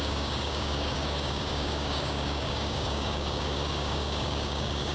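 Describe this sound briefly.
Propeller-driven light aircraft engine running loud and steady.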